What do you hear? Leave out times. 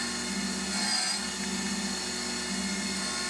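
LIP 515 surface grinder running, its wheel making a very light grinding pass over a steel parallel on the magnetic chuck.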